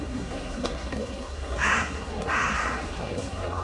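Two harsh, raspy bird calls close together in the middle, over a low murmur of people talking.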